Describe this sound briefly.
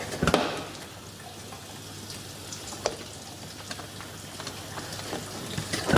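Ariston LS 603 dishwasher running a wash cycle: water spraying and splashing inside the tub over a steady motor hum, with a few short knocks.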